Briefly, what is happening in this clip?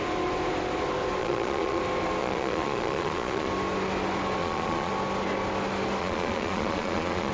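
Seibu 2000 series field-chopper-controlled electric train running, heard from inside the motor car's cabin: the traction motors and gears hum in several tones that rise slowly in pitch as the train gains speed, over steady wheel and rail rumble.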